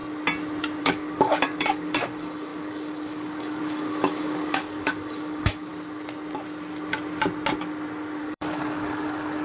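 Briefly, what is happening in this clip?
A steel spatula stirs and scrapes boiled potato pieces frying in a steel kadhai, with irregular metal-on-metal clicks and scrapes over a sizzle. A steady hum runs underneath.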